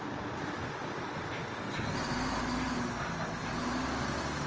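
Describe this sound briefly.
Volvo L220H wheel loader's diesel engine working under a steady, loud mechanical din.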